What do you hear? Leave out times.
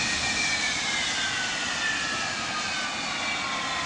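English Electric Lightning's Rolls-Royce Avon turbojets whining at idle, with a steady high-pitched whine over a jet roar.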